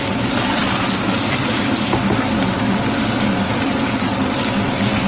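Wooden spatula stirring thick risotto in a stainless steel pot, with soft scrapes and a few light ticks over a steady low hum.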